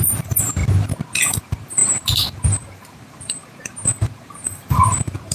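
Irregular light clicks and taps, some with a soft low thump, scattered unevenly with no steady rhythm.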